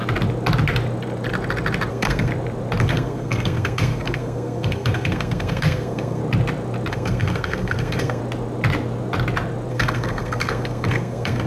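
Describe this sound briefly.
Typing on a computer keyboard: quick, irregular key clicks, over a steady low hum.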